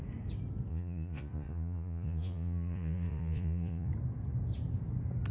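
Birds calling: faint chirps and thin whistles over a steady low rumble, with a few short sharp calls, the loudest near the end.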